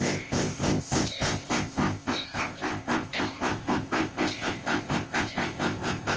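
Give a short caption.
Steam locomotive chuffing as it pulls a train away.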